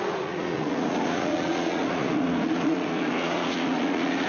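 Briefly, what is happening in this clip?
Dirt-track racing pickup trucks running at speed in a pack, several engines sounding together, their pitch rising and falling as they lift and accelerate through the turns.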